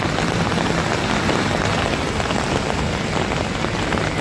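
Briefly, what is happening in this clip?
Heavy rain pouring steadily onto a flooded street, a dense even hiss with no let-up.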